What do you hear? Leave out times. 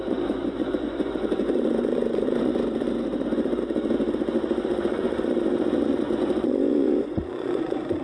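Enduro dirt bike engine heard from the rider's helmet camera.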